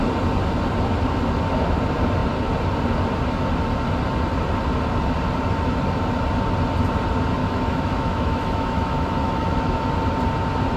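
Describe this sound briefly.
New York City Subway train heard from inside the lead car at the front window: a steady hum with one constant whine. It pulls away into the tunnel.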